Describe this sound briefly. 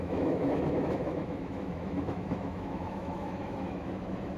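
Y500 series electric train running at speed, heard from the gangway between two cars.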